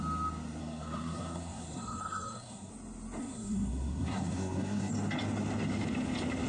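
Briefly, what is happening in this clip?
Caterpillar 950 wheel loader's diesel engine running and revving up and down as the machine works.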